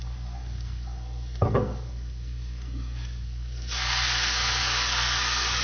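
Wine poured into a hot pan of toasted risotto rice, hitting it with a loud, steady sizzle that starts suddenly about three and a half seconds in. A single knock about one and a half seconds in, over a steady low hum.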